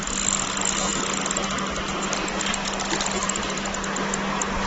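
Steady rushing of river water, with a constant low hum and faint irregular ticking throughout.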